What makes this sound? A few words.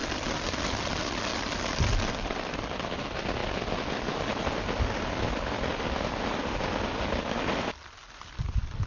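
rain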